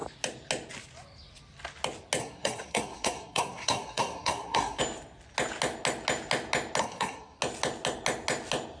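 Hammer striking in quick, even runs of about four sharp blows a second, with short pauses between the runs.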